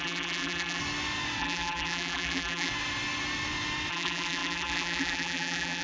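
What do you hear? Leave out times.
FPV quadcopter's brushless motors and propellers whining, picked up by the GoPro on board. The pitch dips and climbs with the throttle as the drone manoeuvres.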